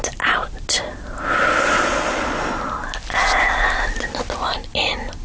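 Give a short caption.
Slow, breathy in-and-out breaths close to the microphone, a few deep breaths drawn and let out, with a few light clicks from a stethoscope chest piece being handled in between.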